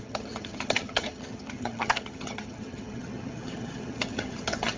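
A utensil stirring and mashing potatoes with milk in a metal saucepan, making irregular clicks and scrapes against the pot. A steady low hum runs underneath.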